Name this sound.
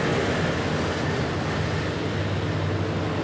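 engine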